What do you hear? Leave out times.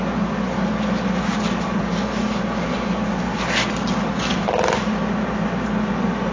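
MIG welder tack welding a steel weld elbow to an exhaust manifold flange.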